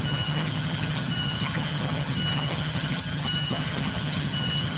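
Single-cylinder trail motorcycle engine running at a steady idle, a rapid even putter. A short high chirp repeats about once a second over it.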